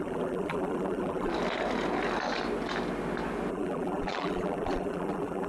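A few short scrapes and clicks of toy car wheels on a hardwood floor, the loudest about two seconds in, over a steady hiss and hum from the camcorder.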